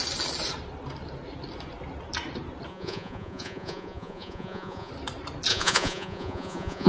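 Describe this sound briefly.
Hard sugar shells of candied fruit (tanghulu) cracking and crunching between the teeth during chewing: scattered sharp clicks and cracks.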